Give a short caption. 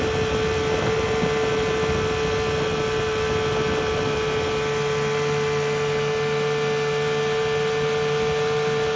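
15 hp outboard motor running at a steady speed, pushing the small boat through the water, its pitch holding level throughout.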